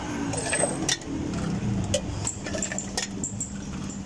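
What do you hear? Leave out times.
Scattered light clinks of steel bowls, jars and utensils being handled on a counter, over a steady low rumble of street traffic.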